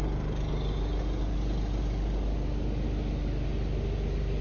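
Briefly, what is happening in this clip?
Small engine of a portable air compressor running steadily just after being started.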